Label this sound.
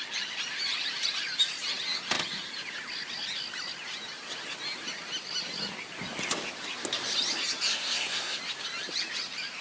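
birds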